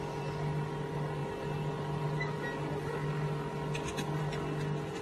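The hematology analyzer's built-in printer running as it prints a QC graph: a low, steady hum that breaks off briefly now and then, with a few faint clicks about four seconds in.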